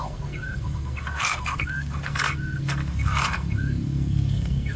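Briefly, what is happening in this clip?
Outdoor ambience: a steady low rumble under short high bird chirps, with a few sharp clicks from handling.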